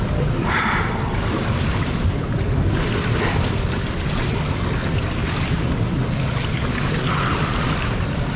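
Indoor swimming pool ambience: a steady wash of water noise echoing in the hall, with a brief louder sound about half a second in.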